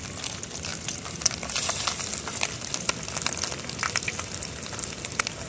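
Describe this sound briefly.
Small masala-coated river fish deep-frying in oil in an aluminium kadai: a steady sizzle with scattered crackling pops. A metal perforated ladle stirring in the pan adds occasional clinks and scrapes.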